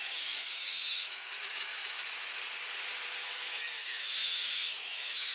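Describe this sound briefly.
Angle grinder with a cutting disc grinding through the copper windings of an air conditioner motor's stator. Its high whine sags in pitch each time the disc bites into the metal and climbs back as the load eases, over and over, under a steady gritty cutting hiss.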